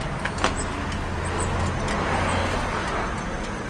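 Steady low rumble of motor vehicle noise, with a few faint clicks.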